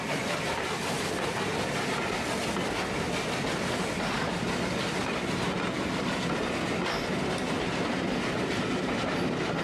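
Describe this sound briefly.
A steam-hauled train of passenger coaches running past, its wheels clicking over the rail joints.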